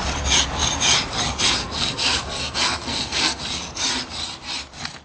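Steel hand scraper drawn repeatedly along a wooden spar, scraping off the old finish in quick rasping strokes, about three a second. The strokes weaken toward the end and stop abruptly.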